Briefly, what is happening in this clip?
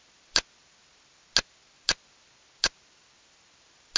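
Kodi menu navigation sounds.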